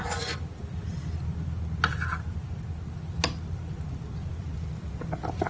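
A metal spoon clinking and scraping against a stainless steel pot while skimming foam off a boiling pork braise: a scrape at the start, another about two seconds in and a sharp click about three and a half seconds in, over a steady low hum.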